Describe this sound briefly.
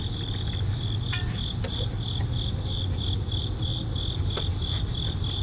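Crickets chirping at night: a steady, evenly pulsing high chirp.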